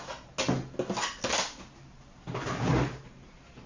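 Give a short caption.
A cardboard case box being cut open and a metal Upper Deck The Cup card tin being handled and set down: a string of irregular knocks, taps and rustles.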